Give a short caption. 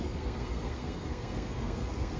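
Hiroden (Hiroshima Electric Railway) streetcars running on street tracks amid city road traffic.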